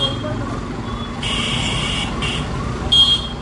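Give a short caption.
Busy street noise with voices and repeated vehicle horns.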